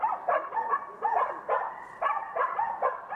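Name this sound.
dog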